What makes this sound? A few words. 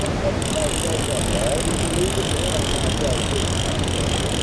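fishing reel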